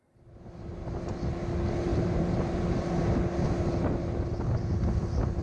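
Small boat's motor running steadily with the boat underway, wind buffeting the microphone. The sound fades in over the first second or two, then holds at a constant pitch.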